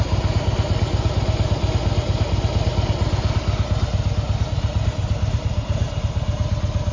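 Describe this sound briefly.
2016 Harley-Davidson FLSTN Softail Deluxe's 1690 cc V-twin engine idling steadily, with an even, low, pulsing exhaust beat.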